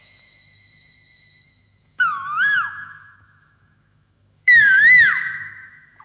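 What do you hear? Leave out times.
Film-soundtrack interlude of eerie effects.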